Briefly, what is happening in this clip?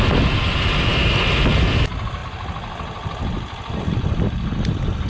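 Motorcycle riding at speed, its engine and road noise mixed with loud wind rushing and buffeting on the camera microphone.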